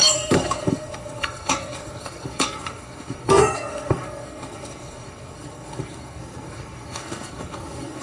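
Sharp metallic clinks with a short ring from a spoked motorcycle wheel as its new front tyre is handled on the rim, loudest about three and a half seconds in, then only faint small taps.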